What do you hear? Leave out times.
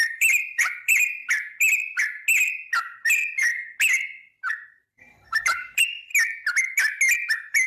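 Yellow-vented bulbul singing loudly in phrases of rapid whistled notes, separated by short pauses.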